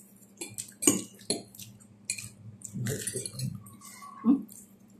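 Metal fork clinking and scraping on a ceramic plate while twirling noodles, with sharp clicks about a second in, followed by the soft mouth sounds of eating noodles.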